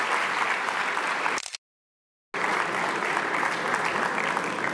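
Audience applauding steadily, with the sound cutting out completely for under a second partway through before the clapping resumes.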